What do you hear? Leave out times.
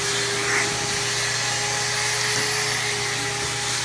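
A 3-kilo drum coffee roaster running with a steady low hum.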